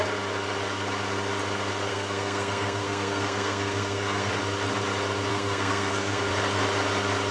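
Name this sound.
milling machine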